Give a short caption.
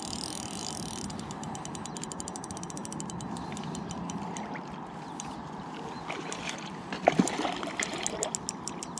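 Water splashing and trickling as a hooked trout is played and brought in at the surface, with scattered sharp clicks and knocks from the tackle.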